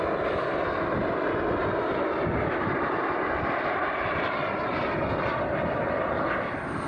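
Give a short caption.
Radio-controlled model jets' turbine engines running at take-off power as the models climb out, one clip after another.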